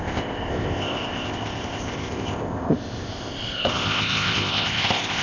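Steady road traffic noise, growing louder about three and a half seconds in as a vehicle passes, with a few faint light knocks.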